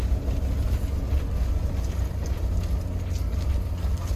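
Mahindra Thar driving on a rough mountain road: a steady low rumble of engine and road noise.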